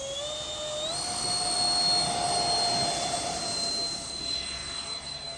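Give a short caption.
Twin 70 mm electric ducted fans of an RC Boeing 737 MAX 8 model at full takeoff power.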